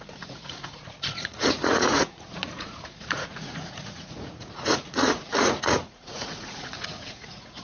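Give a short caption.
A person slurping noodles in short, sharp sucks.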